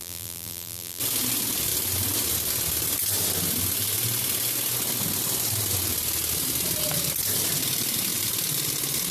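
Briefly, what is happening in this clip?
Flat-type radiator fin forming machine running.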